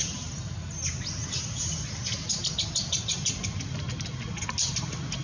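Newborn baby macaque crying in thin, high-pitched squeaks, with a quick run of short squeals about halfway through: distress calls while its mother grips and handles it.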